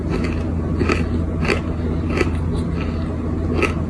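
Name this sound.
chewing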